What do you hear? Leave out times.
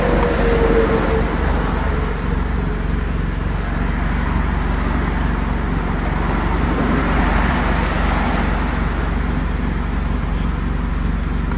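Hands unplugging wiring connectors and handling the plastic door panel of a Chevrolet Malibu.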